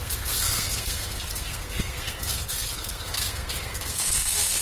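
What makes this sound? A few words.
dove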